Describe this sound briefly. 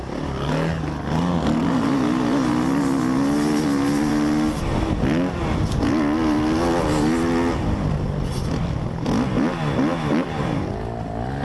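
Motocross bike engine heard from on board, revving up and dropping off again and again as the throttle is opened and shut, with brief dips where it falls away.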